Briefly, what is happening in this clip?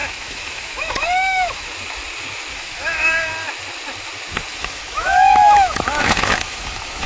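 Waterfall water pouring down onto and around the camera, a loud steady rush.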